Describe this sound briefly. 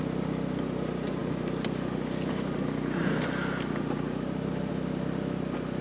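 Peugeot 306's engine running at low, steady revs as the car crawls slowly over soft grassy ground, heard from inside the car.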